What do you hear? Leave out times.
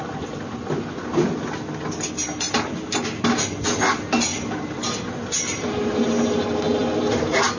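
Electric rebar bending machine at work.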